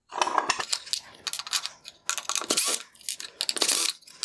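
Screwdriver backing the Phillips screws out of a headlight's metal projector housing while the part is handled: irregular metallic clinks, scrapes and rattles.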